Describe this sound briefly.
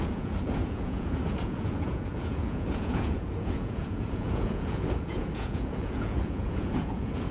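1920s BMT Standard and D-type Triplex subway cars running on elevated track: a steady rumble of wheels and motors with rail clatter.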